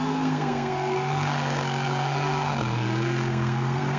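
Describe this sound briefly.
Mega mud truck engine revving hard and running at high rpm, its pitch rising and falling with the throttle.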